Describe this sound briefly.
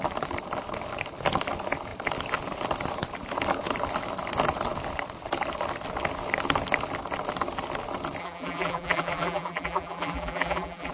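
Heavy rain falling on a wet road and pavement in a dense, steady patter, with water gurgling into a storm drain as its grate is cleared of debris by hand.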